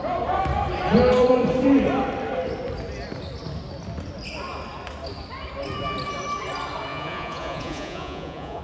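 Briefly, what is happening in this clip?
A basketball bouncing on a hardwood gym floor during play, with brief high sneaker squeaks and players and spectators shouting.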